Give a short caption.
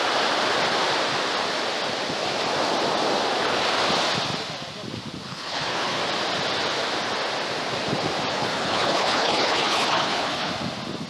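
Small waves breaking and washing up a sandy shore.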